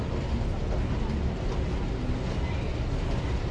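Escalator running: a steady low rumble with no breaks.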